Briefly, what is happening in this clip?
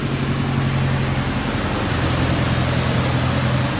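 Heavy rain falling steadily, a dense hiss.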